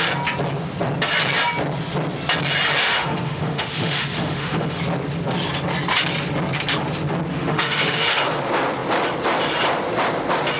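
Steam locomotive US Army 2-8-0 No. 610 working along, heard from inside its cab: a continuous loud rush of noise broken by repeated exhaust chuffs, about one a second, over a steady low drone.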